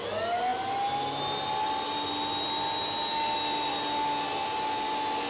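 Jet JWP-13BT benchtop planer switched on: its motor whines up to speed over about a second and then runs at a steady high whine, over the steady hum of a machine that was already running.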